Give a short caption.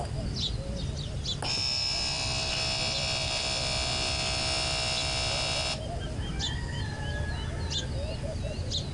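Small brushed DC motor with a collet chuck, switched on and off by a push-button MOSFET circuit.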